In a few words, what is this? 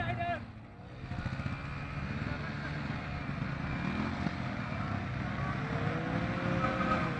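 motorcycle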